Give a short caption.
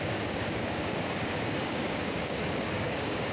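Steady rushing of flowing river water, an even noise with no distinct events.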